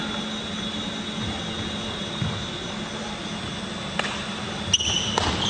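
Steady background hum of a sports hall. About four seconds in, a badminton rally starts: a few sharp racket-on-shuttlecock hits and short squeaks of shoes on the wooden court floor.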